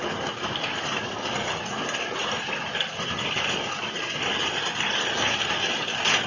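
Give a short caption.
Heavy rain falling steadily, a dense patter of drops and drips.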